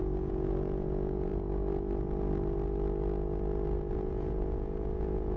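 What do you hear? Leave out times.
CFMoto 400NK's parallel-twin engine running at highway cruising speed.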